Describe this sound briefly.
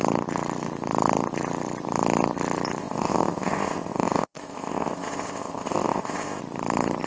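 Cat purring steadily while being stroked.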